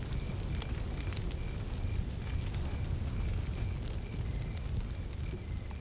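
Wood fire crackling in the tent's stove: scattered sharp pops over a steady low rumble. A faint high pip repeats about twice a second throughout.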